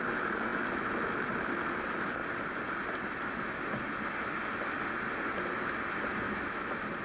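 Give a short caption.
Steady rain falling and pattering.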